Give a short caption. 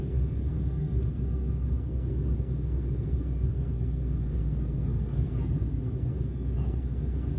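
Steady low rumble of cabin noise inside an Embraer 190 airliner on its descent, from its CF34 turbofan engines and the airflow over the fuselage, with a thin steady high tone above it.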